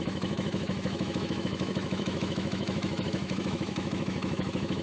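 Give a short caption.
Stomp Z140 pit bike's 140cc single-cylinder four-stroke engine running at a steady idle.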